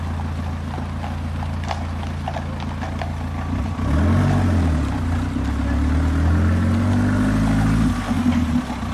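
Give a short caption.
Hooves of a carriage horse clip-clopping steadily on the paved street.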